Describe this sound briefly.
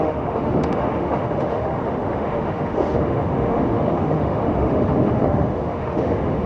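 Steady rushing noise of a mountain bike rolling along dirt singletrack: wind on the camera microphone mixed with tyres running over dirt and small rocks, with a few faint clicks and rattles from the bike.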